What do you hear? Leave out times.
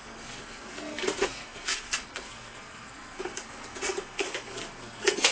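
Gift packaging crinkling and rustling as a present is handled and unpacked, in irregular sharp crackles, with a few short bits of a child's and an adult's voice.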